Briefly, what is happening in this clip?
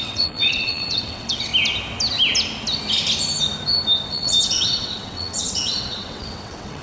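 Several small birds chirping and calling over one another in quick downward-sweeping notes, over a faint steady rush from the flood-swollen creek.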